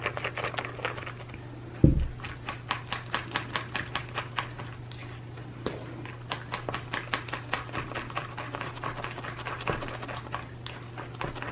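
Fork beating soap flakes into hydrogen peroxide in a plastic mixing bowl: fast, uneven clicking and tapping of the fork against the bowl, several strokes a second, with one heavier thud about one and a half seconds in.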